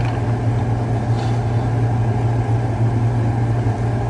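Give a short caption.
Wooden spoon stirring almonds, pistachios and cashews around a wok as they roast, the nuts clicking and rattling against the pan.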